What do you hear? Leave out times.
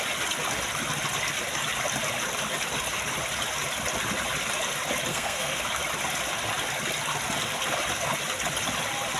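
Water running steadily through a small concrete drainage ditch, an even, continuous rush of flowing water.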